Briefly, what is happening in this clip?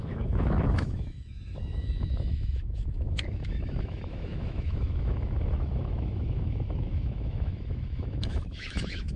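Wind rumbling steadily on the microphone while a baitcasting reel is cranked in.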